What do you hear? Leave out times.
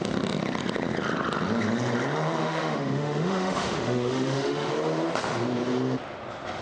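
Rally cars at full throttle.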